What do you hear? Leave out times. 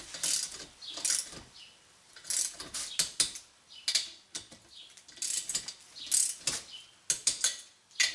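Ratchet wrench clicking in quick runs of strokes with short pauses between them as the cylinder head bolts of a small lawnmower engine are tightened down to torque.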